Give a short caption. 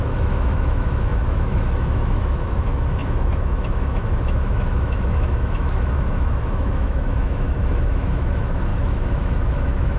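Volvo semi truck driving at a steady speed: a continuous low rumble of diesel engine and road noise, with faint steady whining tones above it.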